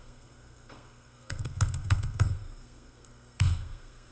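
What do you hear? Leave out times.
Computer keyboard typing with sharp key or mouse clicks.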